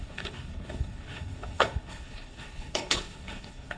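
Handling noise of a coiled rubber hose and a plastic pressure-washer spray gun being moved and set down on a wooden tabletop, with a few light knocks about one, two and three seconds in.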